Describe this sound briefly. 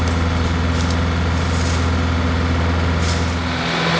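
John Deere 2038R compact tractor's diesel engine running steadily at working speed, driving a Frontier three-point PTO wood chipper.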